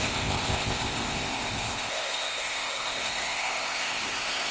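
Jet engine of a jet-powered show truck running with the afterburner lit, a loud, steady rushing noise. Its deep low rumble drops away about two seconds in while the rushing goes on.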